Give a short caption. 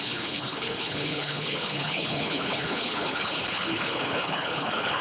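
Mechanical running noise of an HO scale model diesel locomotive and its cars on the track, a dense gear-and-wheel whir that grows louder as the train comes closer.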